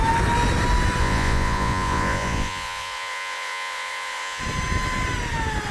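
A DeWalt DW236 corded 1/2-inch drill's 7.8-amp motor spins up and runs at a steady full-speed whine, its trigger locked on with no finger on it. Near the end the whine falls as the drill winds down.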